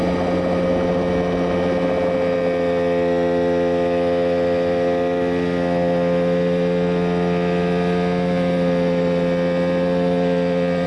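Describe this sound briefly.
Mosquito Air ultralight helicopter's engine and rotor running steadily at hover power.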